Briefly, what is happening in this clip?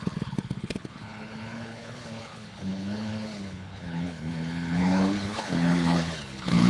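Trial motorcycle engines running at low revs and being blipped with the throttle, the pitch rising and falling in short bursts.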